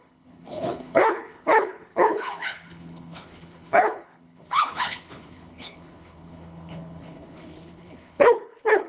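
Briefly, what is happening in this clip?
Two dogs, a Yorkshire terrier and a Rottweiler, barking in play: about two dozen sharp barks, many in quick runs of two to four, with low growling between them.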